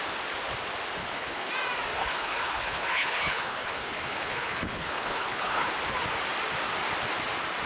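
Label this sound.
surf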